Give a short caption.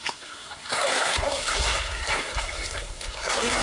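Shallow pond water splashing and sloshing as people wade through it and drag a fishing net, in irregular swishes and splashes.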